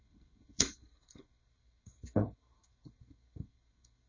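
Sharp clicks of a metal pry tool on a smartphone's circuit board, popping the thin antenna coaxial cable connectors off. The loudest click comes about a second in, another click with a dull knock about two and a half seconds in, and a few softer taps.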